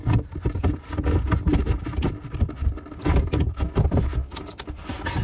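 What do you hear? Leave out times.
Water trickling from a loosened P-trap slip-joint nut into a plastic bucket as the last of a blocked kitchen sink drains.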